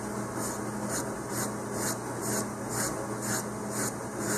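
Emery board rasping back and forth across the edge of a tiny rocket trim piece to bevel it, in short even strokes about two a second.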